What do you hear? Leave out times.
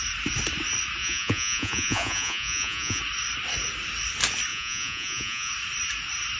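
Insects, crickets or similar, chirring steadily in the wet grass: a continuous high hiss overlaid by a rapid, evenly pulsing higher chirp. A few short sharp clicks and knocks break in.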